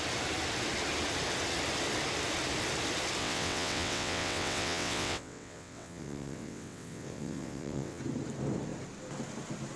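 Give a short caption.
Heavy rain pouring down in a loud, steady hiss.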